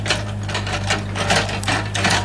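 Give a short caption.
Takeuchi TB135 mini excavator's diesel engine running steadily, with bursts of knocks, cracks and clatter as the bucket digs into and pulls at a stump and its roots.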